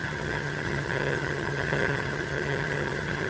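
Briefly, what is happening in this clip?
Steady hiss of wind and sea, with no distinct event.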